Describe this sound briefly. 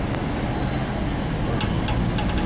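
Steady low rumble of distant urban traffic.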